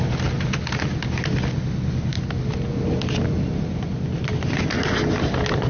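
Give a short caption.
Plastic envelope and sleeve crinkling and rustling as they are handled and pulled open, with scattered small crackles, over a steady low hum.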